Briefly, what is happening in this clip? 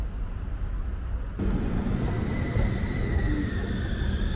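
Light rail tram running with a steady low rumble.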